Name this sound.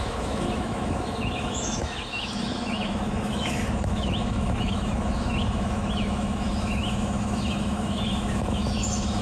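birds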